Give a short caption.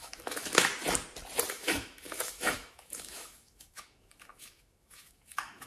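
Glitter-flecked slime being stretched, folded and pressed by hand, crackling and popping in bursts of quick clicks.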